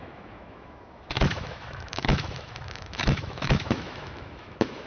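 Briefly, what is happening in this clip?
Aerial firework shells bursting in clusters of sharp bangs, each trailing off in an echo.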